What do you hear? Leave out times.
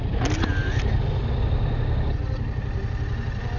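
Motorcycle engine running as the bike pulls away and rides off.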